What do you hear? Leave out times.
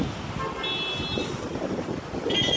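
Road traffic with vehicle horns honking: a few short toots.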